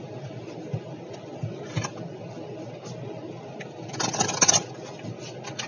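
A deck of tarot cards being shuffled by hand: soft scraping and a few light card clicks, with one louder rush of cards sliding against each other about four seconds in.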